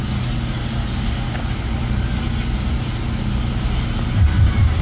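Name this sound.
vehicle engine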